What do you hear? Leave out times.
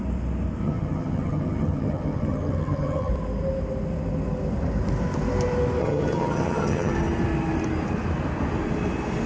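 City tram passing close by.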